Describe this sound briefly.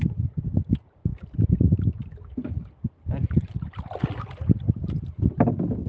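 Water splashing and lapping against a small wooden outrigger boat, in uneven surges with short knocks.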